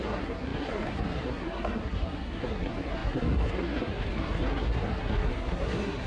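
Wind buffeting the microphone, a steady low rumble, over choppy sea waves washing against breakwater rocks.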